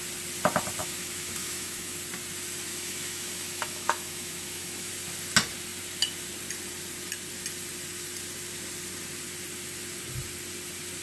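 Cauliflower fried rice sizzling faintly in a hot skillet while a wooden spoon scoops it into a glass bowl, with a few light clicks and taps of spoon against pan and bowl, the sharpest about five and a half seconds in.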